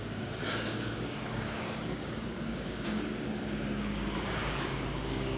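Road traffic going by: steady engine hum and tyre noise from passing cars and motorcycles.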